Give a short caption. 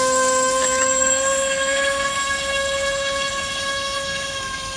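Electric motor and propeller of a small foam RC ground-effect model spinning up as the throttle is opened.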